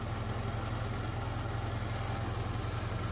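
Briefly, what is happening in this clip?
Small gasoline DC generator set's engine running steadily.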